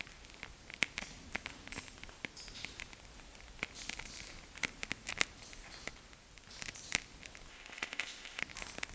Into the Saint-Georges d'Hurtières mine, there's a grave. It's the Emile Skarka memorial, a speleologist who went a lot in the Savoy underground mines with Robert Durand. We give an homage to this person and we light the very very old candle.